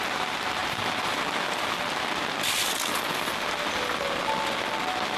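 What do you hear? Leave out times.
Steady rain falling and pattering on surfaces.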